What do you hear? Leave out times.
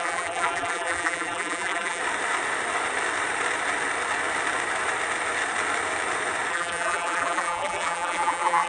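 Soldering torch flame running with a steady hiss while it heats a copper pipe fitting.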